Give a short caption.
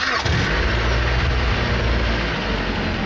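A few faint thumps.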